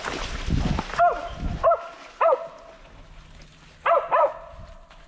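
Mountain cur barking at the base of a tree: short, sharp barks in a loose rhythm, three spaced evenly, then a quick pair and one more near the end. This is the dog's tree bark, the sign that it has a squirrel treed. A second of rustling comes before the first bark.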